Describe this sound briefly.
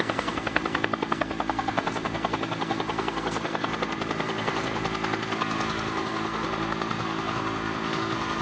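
Helicopter hovering and carrying a sling load of wreckage, its rotor blades beating in a fast, even pulse over the steady drone of its engine.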